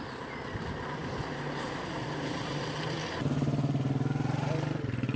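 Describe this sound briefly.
Street background.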